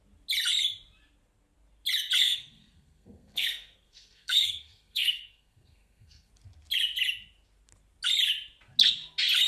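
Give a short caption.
Budgerigar chirping: short, high chirps in quick clusters.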